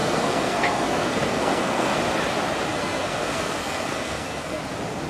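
Sea water washing and lapping, a steady rushing noise that eases slightly toward the end.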